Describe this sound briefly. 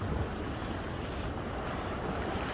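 Small waves washing and lapping over the edge of a rock ledge, a steady rush of water with wind rumbling on the microphone.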